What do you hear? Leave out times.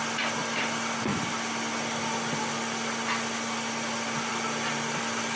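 Wood rubbing and creaking as a wooden block is twisted by hand onto a double-ended screw set in a pine table leg, with a few sharp knocks and a steady hum behind.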